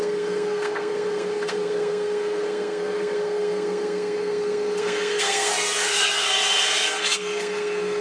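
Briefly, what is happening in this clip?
Benchtop table saw running with a steady whine.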